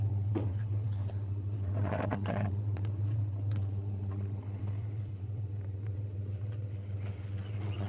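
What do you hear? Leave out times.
A vehicle engine idling steadily, with scattered knocks and scrapes as a steel hot water heater is handled.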